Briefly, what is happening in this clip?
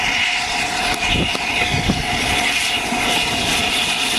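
Steam locomotive 60163 Tornado, an LNER Peppercorn A1 Pacific, running past with its train.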